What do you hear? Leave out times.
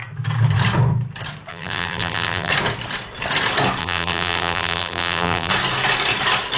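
1890s Boynton & Plummer metal shaper turned by hand at its flywheel, running through its cycle with a dense mechanical clatter of gears and linkage.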